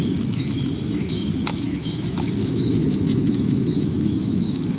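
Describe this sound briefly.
Small watery ticks and splashes as a metal tea strainer scoops tadpoles through shallow muddy water, over a steady low rumble, with a few short high chirps.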